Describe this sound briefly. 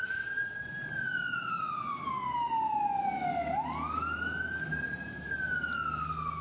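Fire engine siren wailing.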